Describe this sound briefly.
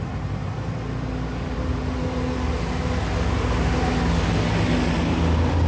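Street traffic: motor vehicle engines running and cars passing close by, the sound growing louder and swelling several times as vehicles go past.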